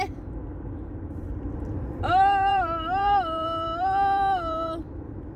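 A woman sings a wordless phrase of a few held notes, stepping up and down in pitch, starting about two seconds in and ending about five seconds in. Under it runs the steady low road and engine noise of the car's cabin.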